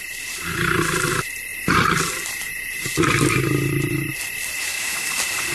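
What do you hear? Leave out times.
A lioness growling and snarling in several low, rumbling bouts broken by short gaps.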